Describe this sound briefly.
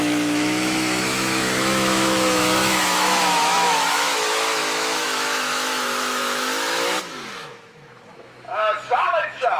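Supercharged big-block V8 of a Pro Mod pulling tractor under full load on the sled.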